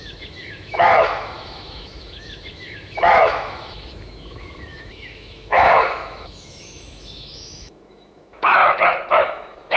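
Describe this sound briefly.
A dog barking.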